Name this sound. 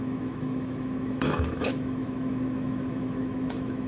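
makeup compact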